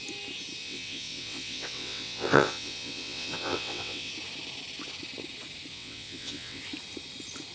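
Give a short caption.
A steady high chirring chorus of insects, with faint crackling and snapping of leafy greens being stripped by hand.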